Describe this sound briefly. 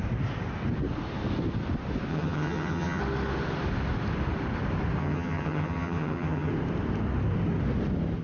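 Street background noise: a steady low rumble of traffic.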